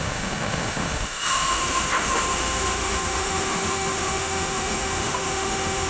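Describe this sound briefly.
Sawmill band saw running and cutting small logs into planks in repeated passes.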